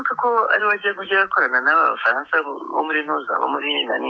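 Speech only: a person talking without pause. The voice sounds narrow, like a radio or phone line.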